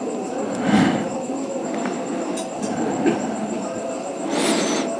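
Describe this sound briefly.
Plastic back cover of a smartphone being pried away from its frame and adhesive by hand.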